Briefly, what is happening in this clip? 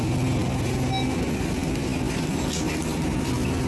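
Grocery store room tone: a steady low mechanical hum with a few faint clicks and knocks.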